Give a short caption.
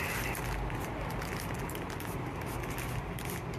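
A plastic bag crinkling and crackling as a cat shifts its weight on it.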